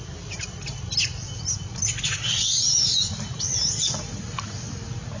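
A flurry of high-pitched animal squeaks and chirps, some gliding up and down in pitch, loudest about two and a half seconds in, over a steady low hum.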